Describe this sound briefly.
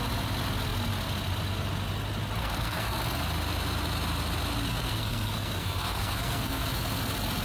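Crawler hydraulic excavator working soil and gravel: its diesel engine runs steadily with a low drone.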